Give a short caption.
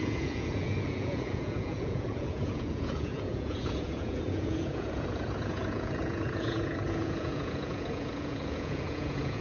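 Natural-gas city buses running close by, a steady engine rumble mixed with street traffic noise.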